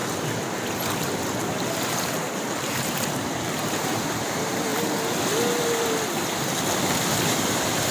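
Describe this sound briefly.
Kabini river in flood rushing and churning against a low bridge.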